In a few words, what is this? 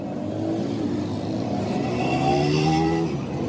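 vehicle engine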